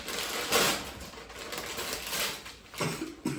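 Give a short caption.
Gift wrapping paper being torn and crumpled off a box, in irregular rips and crinkles.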